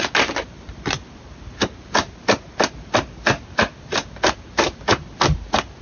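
Tarot deck being overhand-shuffled in the hands: a run of sharp card slaps, uneven at first, then settling into about three a second.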